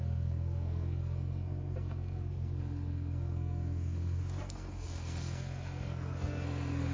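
Hitachi mini excavator's diesel engine running steadily under working load while the machine digs and swings a bucket of soil. The engine note dips briefly about two-thirds of the way through.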